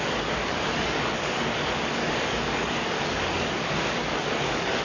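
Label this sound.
hiss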